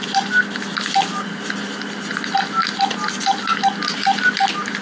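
Telephone keypad tones as a number is dialed: about ten short two-tone beeps with light tapping clicks. A few beeps are spaced out, then a quicker run of them comes in the second half.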